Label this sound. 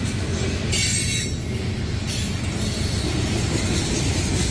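freight train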